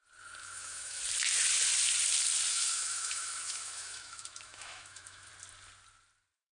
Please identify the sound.
water sea spray E03
A hose spray nozzle spraying while passing the mic. Can be used as sweetener for sea spray hitting the deck of a ship.
hose, sea-spray